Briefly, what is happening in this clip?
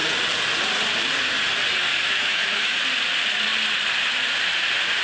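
Soviet L-class steam locomotive L-3055 hissing steam.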